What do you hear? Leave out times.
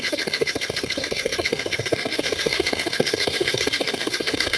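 Electric starter cranking a 1994 moped engine with the spark plug out and a compression gauge fitted, in a fast, even rhythm of compression strokes. The engine never fires; the compression is strong, over 12 bar on the gauge.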